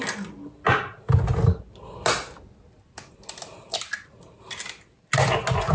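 Eggs being cracked by tapping the shells with a metal fork over a stainless steel bowl: several sharp clicks of fork on shell, the shells breaking and being pulled apart. Near the end there is a longer rustle as another egg is taken from the pulp egg tray.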